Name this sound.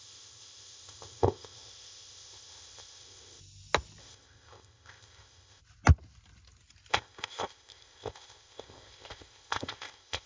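tool strikes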